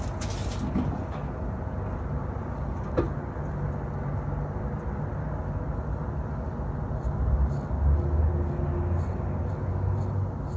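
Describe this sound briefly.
Electric fuel pumps of a 1989 Mercedes 560SEC running with the fuel pump relay jumped: a steady low hum with faint regular ticking and a few sharper clicks. The car has no fuel delivery, and the owner suspects the pumps, which he has described as clicking and knocking rather than running smooth.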